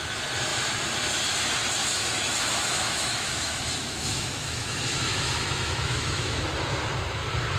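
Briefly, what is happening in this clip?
Boeing 757-200's twin turbofan engines spooling up for takeoff.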